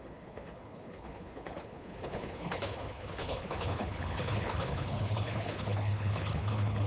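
JR Shikoku 2700 series diesel limited-express train passing close by, growing louder as it nears: the diesel engines' low drone builds and wheels clatter over the rail joints.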